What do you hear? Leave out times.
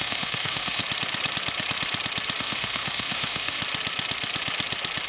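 Suffolk 75cc two-stroke engine of a compressor set running steadily with rapid, even firing.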